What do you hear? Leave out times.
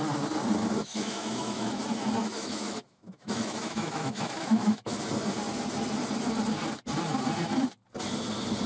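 Cordless drill spinning a wire cup brush against a rusty steel bonnet, scrubbing off loose rust and flaking paint. It is a steady whirring grind that cuts out for a moment several times as the trigger is let go and squeezed again.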